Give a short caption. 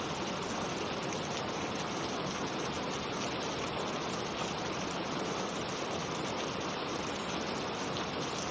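Steady rain falling: an even hiss with no single drops or splashes standing out.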